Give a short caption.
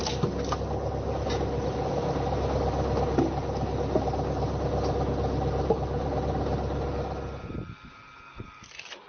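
Tractor engine running steadily, driving a hydraulic log splitter.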